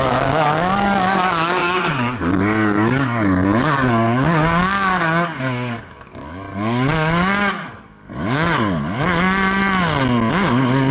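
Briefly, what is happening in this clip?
Dirt bike engine climbing a hill, growing louder as it comes close, its pitch rising and falling over and over as the rider works the throttle.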